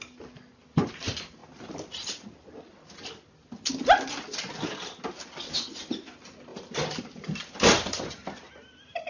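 A dog's short cries among scuffling and knocks, with a brief rising cry about three and a half seconds in and a wavering cry near the end.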